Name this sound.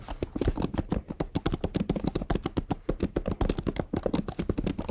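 keyboard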